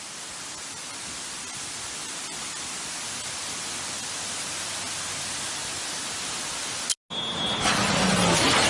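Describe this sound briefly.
Waterfall rushing: a steady, even hiss of falling water.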